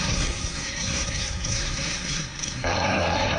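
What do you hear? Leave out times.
Homemade go-kart's small engine running steadily as the kart is driven, heard close up from the frame.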